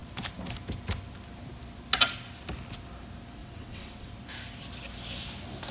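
A few light clicks and taps of small objects handled on a table, the loudest about two seconds in, with a soft rustle near the end.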